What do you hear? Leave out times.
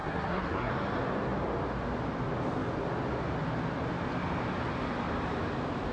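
Twin GE90-115B turbofan engines of a Boeing 777-300ER at climb power just after takeoff.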